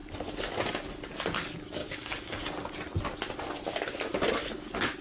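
A large printed paper poster rustling and crackling as it is handled and folded by hand, in short irregular crinkles.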